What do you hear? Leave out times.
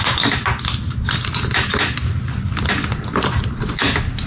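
Irregular light metallic clicks and taps as a two-stroke piston and its wrist pin are handled and slid onto the connecting rod, with a few sharper clicks among them, over a low steady hum.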